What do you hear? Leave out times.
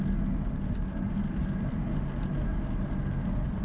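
A motor vehicle engine running steadily, a continuous low hum with a faint steady drone over it, amid street traffic noise.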